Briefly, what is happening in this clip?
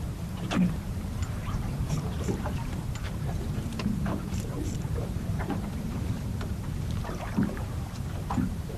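Water slapping and lapping against the hull of a small drifting boat, with wind rumbling on the microphone.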